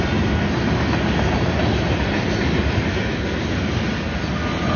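Freight cars of a Union Pacific manifest train rolling past over the crossing: a steady rumble and clatter of wheels on rail. A steady high tone comes in near the end.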